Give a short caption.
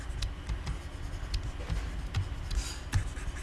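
Stylus pen on a graphics tablet, tapping and scratching in short, irregular drawing strokes, with light low knocks of the pen against the tablet.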